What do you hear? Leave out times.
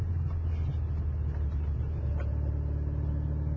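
Ford Sierra Sapphire's Pinto four-cylinder engine on twin Weber DCOE carburettors, heard from inside the cabin. It revs up steadily through a gear.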